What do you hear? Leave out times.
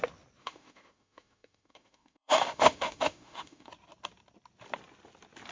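Feet wading through shallow, muddy water: irregular bursts of splashing and sloshing, with small sharp clicks and knocks in between.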